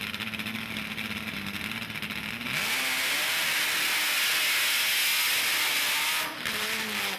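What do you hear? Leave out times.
Top Fuel drag motorcycle's engine idling steadily and loud.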